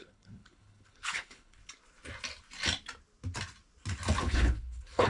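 An animal eating cooked pumpkin: irregular bursts of chewing and biting noise, the longest about four to five seconds in.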